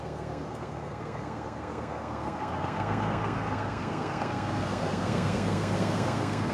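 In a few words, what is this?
engine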